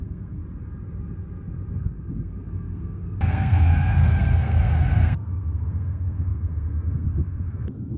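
BNSF freight diesel locomotives running and passing in short clips that cut abruptly, with a steady low engine rumble throughout. A louder, brighter passage with higher tones comes in sharply about three and a half seconds in and drops out about two seconds later.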